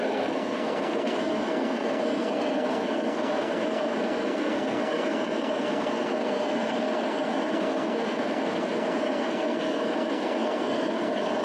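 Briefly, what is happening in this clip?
Green onion pieces deep-frying in a wok of hot oil, a steady sizzle and bubbling over a constant mechanical hum from the kitchen.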